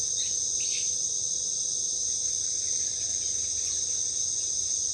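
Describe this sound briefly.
A steady, high-pitched chorus of crickets trilling without a break, with a few short high chirps scattered through it.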